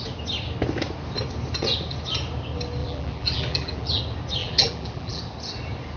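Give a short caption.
Small birds chirping over and over in quick, short, falling notes. A few light clicks and knocks.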